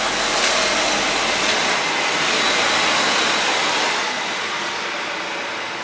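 Setra coach driving past close by and pulling away, its engine and tyres on wet road steady for about four seconds, then fading as it moves off.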